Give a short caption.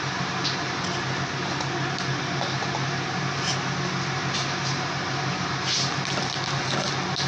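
Light clicks and taps of sandwich biscuits being handled and shifted on a ceramic plate, in two spells.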